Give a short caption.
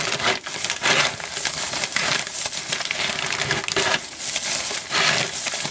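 Clear plastic bag crinkling and rustling unevenly as a hand grips and spins the old oil filter off through the bag.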